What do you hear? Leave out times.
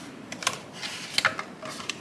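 Paper banknotes and a paper cash envelope rustling softly as bills are tucked into the envelope, with a few light ticks and clicks of handling.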